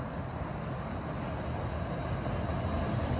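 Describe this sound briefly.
Portland Streetcar car 001 running along its rails and drawing nearer, with a steady high-pitched wheel squeal throughout.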